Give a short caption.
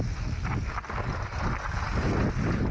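Wind rushing over a mountain biker's action-camera microphone on a fast dirt-trail descent, over a steady rumble and rattle from the tyres and bike on the loose surface.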